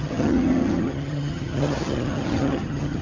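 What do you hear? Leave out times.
Motocross bike's engine heard from the rider's own helmet camera, revving up and dropping off again and again as it accelerates, shifts gear and backs off along the dirt track, with a few sharp knocks along the way.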